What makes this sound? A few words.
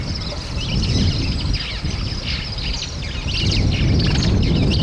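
bird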